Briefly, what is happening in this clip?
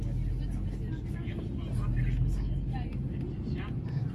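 Inside a MAZ-203 city bus under way: a low, steady engine and road drone.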